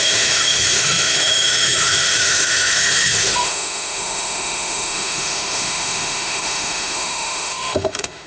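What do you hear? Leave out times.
A band saw running and cutting a walnut board.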